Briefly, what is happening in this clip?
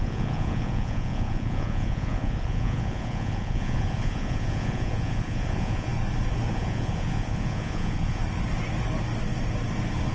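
Bus engine and road noise heard from inside the cabin while driving: a steady low rumble that stays even throughout.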